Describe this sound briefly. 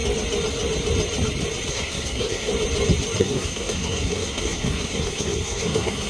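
South Western Railway electric multiple unit standing at the platform with its equipment running, a steady hum with a constant mid-pitched tone and a faint high whine over a low rumble.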